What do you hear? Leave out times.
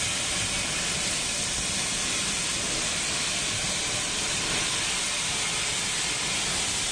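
Steady hiss of escaping steam from LMS Royal Scot class locomotive 46100 'Royal Scot' as it pulls slowly away, steam blowing from around its cylinders and wheels.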